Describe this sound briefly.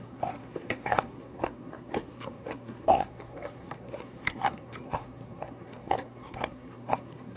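Close-miked chewing of unfermented skate nose (hongeo-ko), a crunchy cartilage.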